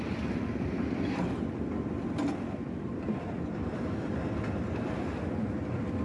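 Construction machinery at a concrete pour running steadily with a dense mechanical rattle. A sharp knock comes about two seconds in and a lighter one about a second later.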